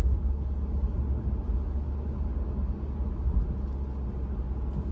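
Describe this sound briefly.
Car cabin road noise while driving on rain-wet streets.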